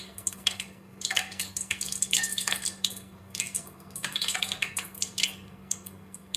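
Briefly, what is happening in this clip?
Cooking oil in a frying pan on the stove, with light irregular crackles and drips as the oil goes in and starts to heat, over a steady low hum.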